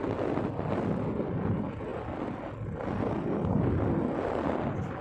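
Motorcycle riding along a road: the engine running under heavy wind rush on the microphone.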